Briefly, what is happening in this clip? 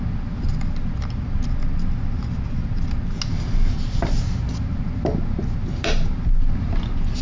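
Small clicks and taps of a plastic selector button being worked into the handle housing of an Ingersoll-Rand 2131 air impact wrench.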